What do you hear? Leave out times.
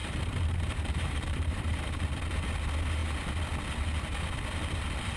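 Wind buffeting the outside-mounted camera of a BMW 1M Coupe at track speed, a steady low rumble, with the car's twin-turbo straight-six running under it.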